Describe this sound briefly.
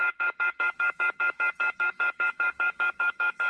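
US telephone off-hook warning tone (receiver off-hook howler): a loud, harsh chord of several high tones beeping on and off rapidly and evenly, with no pause. It signals that a handset has been left off the hook.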